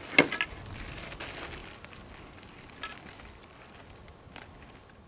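Aluminium foil crinkling in the hands as a foil-wrapped food package is handled and opened, with a few light clicks. Faint.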